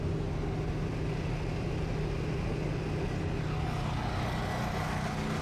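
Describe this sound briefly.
Steady hum of a running engine or motor, unchanging in pitch.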